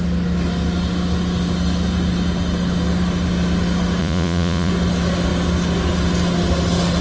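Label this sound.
bulldozer engine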